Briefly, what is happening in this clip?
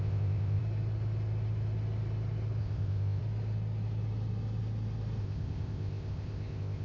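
Piston engine and propeller of a light single-engine plane droning steadily inside the cabin.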